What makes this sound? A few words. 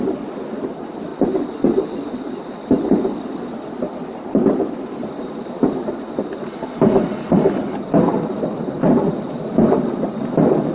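fireworks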